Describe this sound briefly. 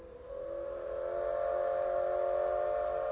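The C62 2 steam locomotive's whistle gives one long blast as the train departs, several tones sounding together.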